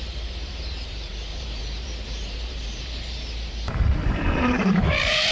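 African elephant trumpeting once, a rising-then-falling call about a second long, some four and a half seconds in, over the low thuds and rumble of the herd running off. Before that, only a steady low rumble of wind.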